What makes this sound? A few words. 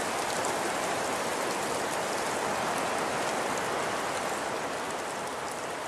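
rain ambience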